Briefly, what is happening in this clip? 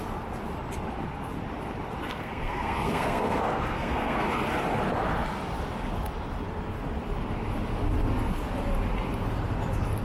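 Outdoor road traffic: a steady rumble.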